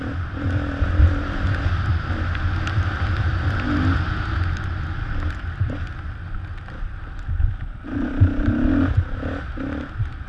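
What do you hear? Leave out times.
Enduro motorcycle engine heard from the rider's helmet, its note rising and falling as the throttle opens and shuts along a bumpy forest trail. Knocks and clatter from the bike going over the rough ground run underneath.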